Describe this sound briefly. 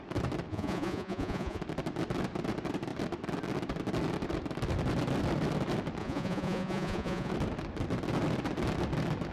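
Fireworks display.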